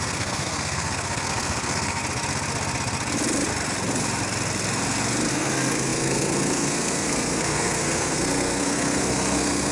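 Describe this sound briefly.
Small single-cylinder engine of a Promyslovik Uragan motorized snow tug (motodog) running steadily while towing loaded sleds over snow.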